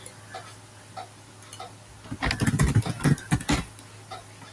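Computer keyboard keys tapped in a short quick run of clicks, starting about two and a half seconds in after near silence.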